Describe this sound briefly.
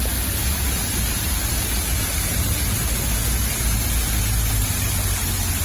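Steady hiss of the Monument aux Girondins fountain's water jets splashing down into its stone basin, with a low rumble underneath.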